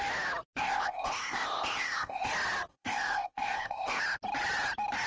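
White-breasted waterhen (ruak-ruak) lure call recording: a loud, continuous run of repeated raucous calls, broken by about six brief silent gaps where the recording is spliced.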